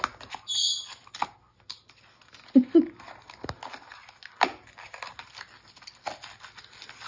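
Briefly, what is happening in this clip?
Small toy box and its packaging being picked and torn open by hand: scattered crinkling, tearing and handling rustles, with sharp clicks here and there.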